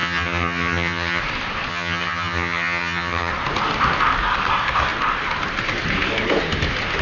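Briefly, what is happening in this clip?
HO-scale model trains running past close by on Kato Unitrack: a steady rushing rumble of small metal wheels on the rails, with a few louder knocks.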